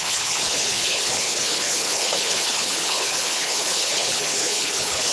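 Waterfall pouring into its plunge pool, heard from right under the falling water: a steady, unbroken rush of water.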